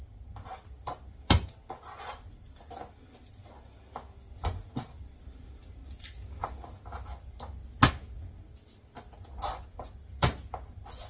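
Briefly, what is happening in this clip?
Kitchen knife knocking on a plastic cutting board as garlic cloves are squished and cut: irregular sharp knocks.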